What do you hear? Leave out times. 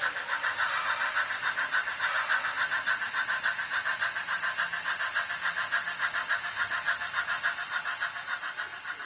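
Sound of an HO-scale model steam locomotive.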